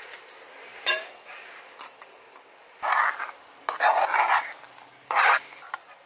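Water poured into an aluminium mess tin of grits, a sharp metal clink about a second in, then a metal utensil stirring and scraping the grits against the tin in three short bouts.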